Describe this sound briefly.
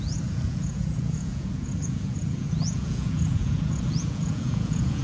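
Outdoor ambience: a steady low rumble.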